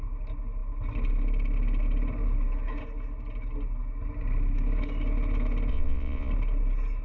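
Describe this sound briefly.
Off-road vehicle's engine running while driving slowly.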